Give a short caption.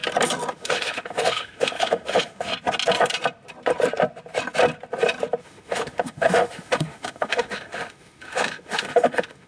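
Plastic parts and the sheathed Bowden tube being handled and pushed into place inside a Tiko 3D printer's enclosure.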